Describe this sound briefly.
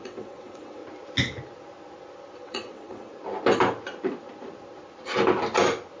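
Irregular clicks, taps and short knocks of a soldering iron, solder reel and metal jig being handled while a wire is soldered onto a connector.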